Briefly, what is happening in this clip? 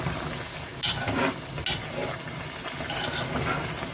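Water boiling steadily in a pan as dry spaghetti goes in and is stirred with metal tongs, with a few sharp clicks of the tongs against the pan.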